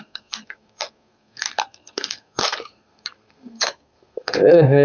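Crackling and crinkling of a stiff foil snack pouch being handled and worked at to tear it open, in scattered short crackles at uneven intervals. A man's voice starts about four and a half seconds in.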